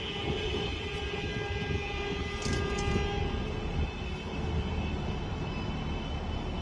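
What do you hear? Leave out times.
Downtown street traffic.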